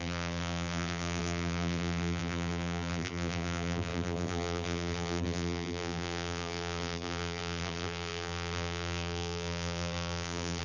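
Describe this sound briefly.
John Deere 5036D tractor's three-cylinder diesel engine running steadily as it drives along, heard close from the driver's seat, towing a thresher.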